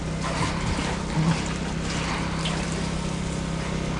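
River water flowing steadily, with a faint steady low hum underneath.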